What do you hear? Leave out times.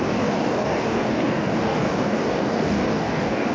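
Steady rush of a fast-flowing mountain river running over rapids.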